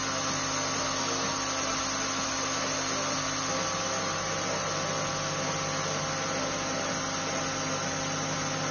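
Sculpfun diode laser engraver running, a steady hum with a high hiss from the laser module's cooling fan and the gantry's stepper motors as the head moves slowly across the plate.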